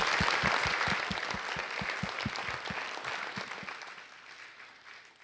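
Audience applause, with one close clapper standing out at about four to five claps a second until about three and a half seconds in. The applause then dies away over the last couple of seconds.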